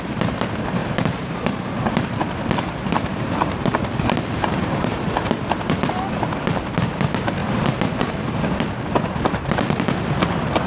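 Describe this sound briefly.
Aerial firework shells bursting in quick succession.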